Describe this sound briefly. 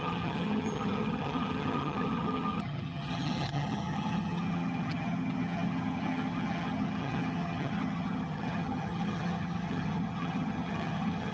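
Caterpillar D6R XL bulldozer's diesel engine running steadily under load.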